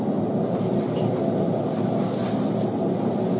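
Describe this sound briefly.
A steady low rushing noise, with faint wet squishes and a few soft clicks as hands work conditioner through a Shih Tzu's soaked long coat.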